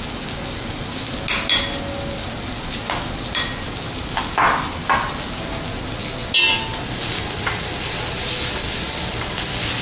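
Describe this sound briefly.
Steady sizzle from a teppanyaki griddle, with about a dozen sharp, ringing clinks of a metal spoon and ladle against a cast-iron pot and serving bowls as rice is stirred and served.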